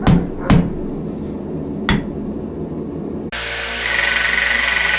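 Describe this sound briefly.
Hand hammer striking hot steel on an anvil to forge a letter opener.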